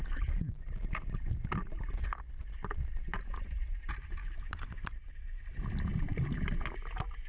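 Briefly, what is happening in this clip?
Muffled underwater sound through a waterproof camera housing: low rumbling water movement with many small knocks and clicks as hands move toys against the housing and pool floor, and a faint steady whine through much of it.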